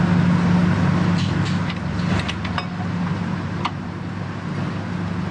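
A steady low mechanical hum with a faint noise haze, and a few light, sharp clicks of metal parts being handled.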